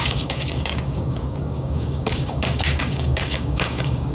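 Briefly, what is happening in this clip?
Tarot cards being shuffled and dealt onto a tabletop: a quiet run of irregular short sharp snaps and slaps of card against card and card on the table.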